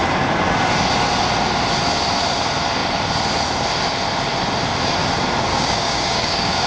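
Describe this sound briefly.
Airbus H135 helicopter's twin Pratt & Whitney PW206B3 turboshaft engines running on the ground with the main rotor turning: a steady turbine whine over the rotor noise.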